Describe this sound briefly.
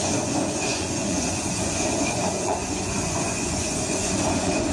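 A moving passenger train running along the track: a steady rumble of wheels on rail, with a thin, steady high wheel squeal on the curve and a few faint clicks.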